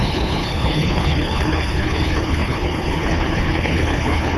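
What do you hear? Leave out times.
Motorcycle engine running under way, with wind noise on the helmet-mounted microphone.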